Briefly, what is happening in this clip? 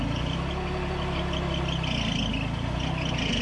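Stand-on mini loader's engine running hard with a hydraulic whine as the machine strains to drive itself out of soft mud where it has sunk onto its frame.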